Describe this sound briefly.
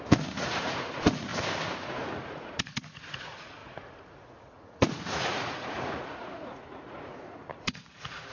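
Reloadable fireworks canister shells fired from a 16-shot rack.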